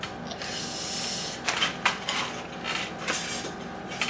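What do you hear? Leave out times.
Scattered light clicks and knocks of a bowl being handled and set down on a table.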